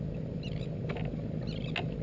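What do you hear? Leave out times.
Boat engine running steadily with a low drone, heard through the hull.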